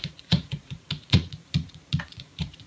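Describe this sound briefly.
Typing on a computer keyboard: a long, irregular run of key clicks.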